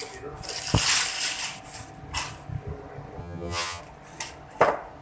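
Crinkling plastic packaging and handling of a small plastic phone clamp: a longer rustle about half a second in, then shorter rustles and two sharp clicks.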